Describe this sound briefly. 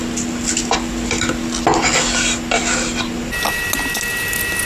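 Kitchen knife clicking and tapping against a wooden cutting board as the seeds and core are cut out of apple quarters, in scattered sharp taps.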